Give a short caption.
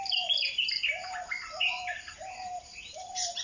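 Birds calling and singing together: three bouts of about five low whistled notes in a row, with warbled phrases and rapid high chirping trills over them.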